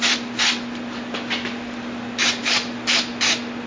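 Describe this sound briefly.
Aerosol brake cleaner sprayed in about a dozen short hissing squirts, in quick groups of two to four, onto the injection pump shaft and its keyway. A steady low hum runs underneath.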